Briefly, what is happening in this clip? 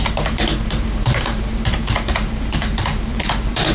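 Typing on a computer keyboard.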